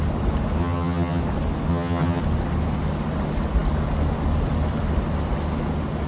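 Steady low drone of a river barge's engine, with gusty wind rumbling on the microphone. A few faint clicks come near the end.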